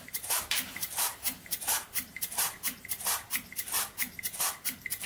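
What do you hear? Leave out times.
Small homemade brass model steam engine running slowly.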